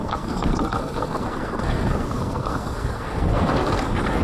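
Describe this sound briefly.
Wind buffeting an action camera's microphone while a Cube Stereo full-suspension mountain bike descends a dry dirt singletrack. Under it are tyre rumble and frequent short knocks and rattles from the bike over bumps.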